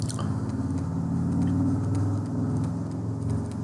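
Stylus writing on a tablet screen: faint scratches and light taps as the pen strokes out words, over a steady low electrical hum.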